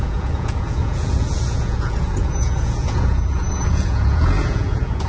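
Scania 124 truck's diesel engine running with a steady low rumble, heard from inside the cab.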